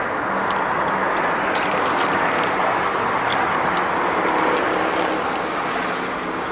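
Steady background hiss with many scattered light clicks and crackles at irregular intervals.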